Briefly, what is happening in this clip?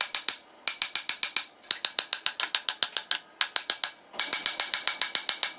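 A steel wire brush scrubbing a rusty iron horseshoe in a tub of water, working loose rust softened by a long Evapo-Rust soak. It starts with a dense run of fast rasping strokes.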